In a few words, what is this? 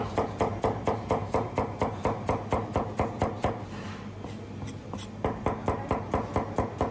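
knife chopping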